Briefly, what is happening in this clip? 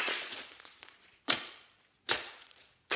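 Hands squeezing, stretching and folding a large mass of clear-base glitter slime.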